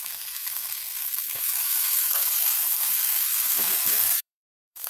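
Green chillies and curry leaves sizzling in hot oil in a pan. The sizzle gets louder about one and a half seconds in, then breaks off abruptly near the end, with a brief return in between.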